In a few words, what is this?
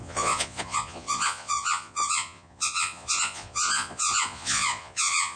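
wrapped package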